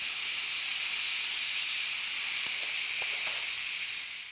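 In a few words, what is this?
cutting torch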